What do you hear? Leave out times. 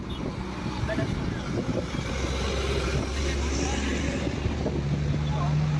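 Road traffic of motorcycles, scooters, an auto-rickshaw, cars and a truck passing on a wet road.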